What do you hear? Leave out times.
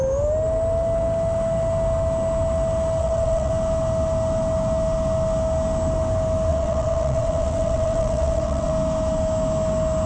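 FMS Futura 80mm electric ducted fan jet's fan running on a 6S battery.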